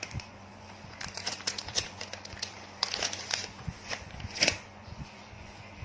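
A baby monkey's diaper being handled during a diaper change, crinkling in irregular clusters of crackles, loudest about four and a half seconds in.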